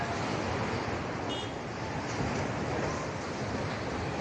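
Cyclone-force wind with driving rain, a loud steady rushing noise as the wind tears through thrashing trees.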